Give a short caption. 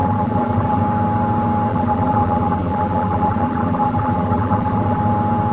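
Steady rush of the waterfall that splashes the nest ledge, with a constant mid-pitched whine and a low hum over it.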